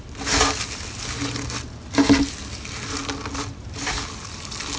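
Shredded paper strips crinkling and rustling as hands knead them into a lump of slime, a soft crackle that swells a few times.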